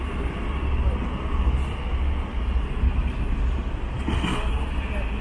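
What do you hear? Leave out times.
Wind buffeting the microphone in a steady, gusty low rumble.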